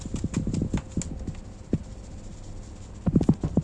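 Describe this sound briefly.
Pigeons moving about in a cardboard nest box.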